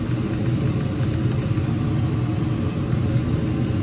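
RV rooftop air conditioner's blower fan running with a steady rumble and rush of air.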